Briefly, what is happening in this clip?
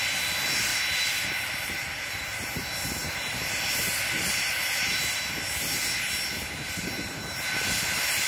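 Small business jet's twin rear-mounted jet engines running at low taxi power.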